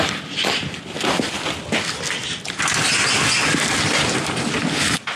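Rustling and scuffling broken by a few sharp knocks. The noise grows denser and brighter in the second half, then cuts off suddenly just before the end.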